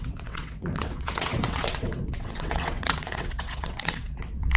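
Rapid crinkling and rustling, as of something being handled by hand, with a low thud about four and a half seconds in.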